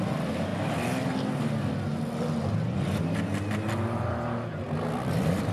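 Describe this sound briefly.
Several demolition derby cars' engines revving and running at once, their pitches rising and falling against each other.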